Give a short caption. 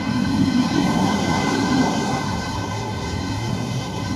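Ambulance two-tone siren alternating between a high and a low pitch, growing louder as it approaches.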